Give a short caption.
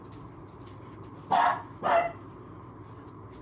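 A small puppy barking in short, sharp yaps.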